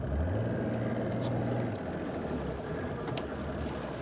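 Boat's outboard motor running at low speed, a steady low drone that is louder for the first couple of seconds and then settles lower, with wind and water noise over it.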